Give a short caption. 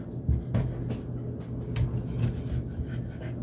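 Kitchen knife slicing raw chicken on a plastic cutting board, the blade knocking against the board a few times with sharp taps, over a low steady hum.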